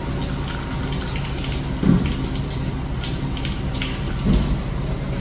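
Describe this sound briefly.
Water from a garden hose running steadily into a Temsa coach's restroom holding tank as it fills, with a steady low hum underneath.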